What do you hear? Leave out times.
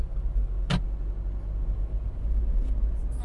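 Steady low rumble of a car's engine and tyres on the road, heard from inside the moving car.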